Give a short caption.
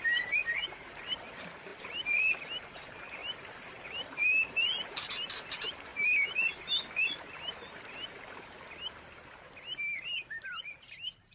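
Small birds chirping over and over, short sweeping notes with now and then a quick rapid trill, over a faint steady background rush of trickling water.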